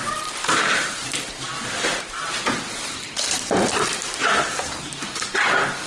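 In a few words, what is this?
scraping tool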